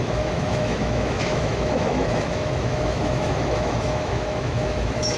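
Steady running noise of a passenger train at speed heard from inside a coach, wheels rumbling on the rails, with a few sharper clicks and knocks about one and a half seconds in and again near the end.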